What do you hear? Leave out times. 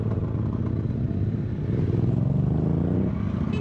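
Motorcycle engines in slow road traffic.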